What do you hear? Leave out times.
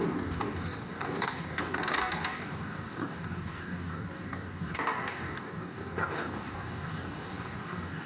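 Caterpillar 324E excavator's diesel engine running steadily while its demolition grapple tears into a building's wall, with several cracks and crashes of breaking and falling debris.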